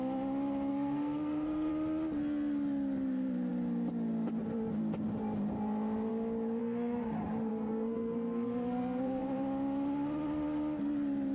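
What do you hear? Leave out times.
Race car engine heard from inside the cockpit at racing speed.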